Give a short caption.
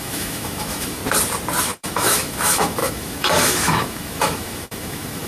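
Metal spoon scraping and knocking against a stainless-steel saucepan as thick soup is scooped out.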